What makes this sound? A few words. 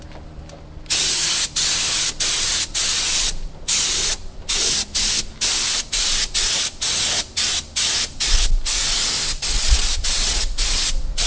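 spray gun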